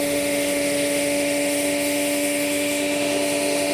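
A pressure washer running steadily: its motor and pump give an even hum, with the hiss of the water jet being sprayed into a car's exhaust tailpipe to flush out the muffler.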